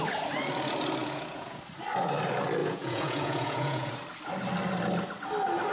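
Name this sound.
big cat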